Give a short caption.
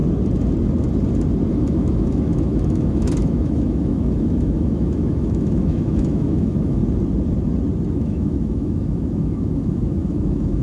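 Cabin noise of a Boeing 737-400 on its takeoff roll.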